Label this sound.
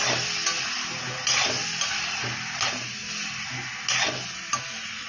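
stir-frying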